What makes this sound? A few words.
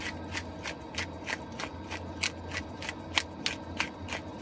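pepper grinder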